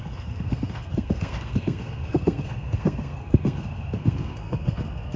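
Horse's hooves striking the sand footing of a riding arena: a steady run of hoofbeats, several a second, as the horse is ridden around the ring.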